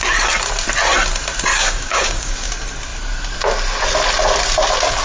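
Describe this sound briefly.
Diced carrots sizzling in hot oil in a nonstick frying pan while a wooden spatula pushes them in from a cutting board and stirs them, with a few sharp taps and scrapes of the spatula against the pan.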